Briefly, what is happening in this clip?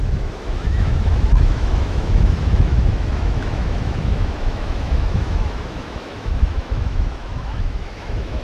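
Ocean surf breaking and washing up a sandy beach.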